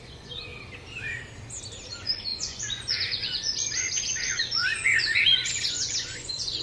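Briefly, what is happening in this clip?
Songbirds singing: many chirps and fast, high trills in two busy stretches.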